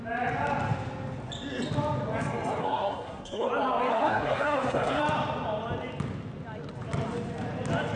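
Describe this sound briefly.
Players and people on the bench calling out and shouting during play, with a basketball being dribbled on the court floor, its bounces coming as sharp knocks among the voices.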